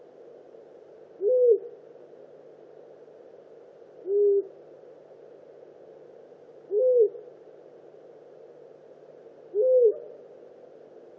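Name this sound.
owl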